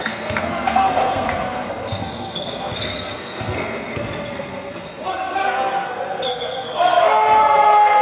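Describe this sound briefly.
A basketball being dribbled on a hardwood court in a large, echoing gym, with short squeaks and players' voices shouting.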